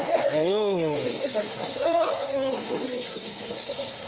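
Water splashing in a swimming pool as people wade and move through it, over a steady hiss. Voices call out twice over the water, the first with a rising-then-falling pitch about half a second in, the second around halfway through.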